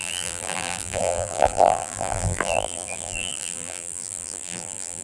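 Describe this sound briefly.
Elephant calf feeding: crunching and rustling of stripped branches and grass.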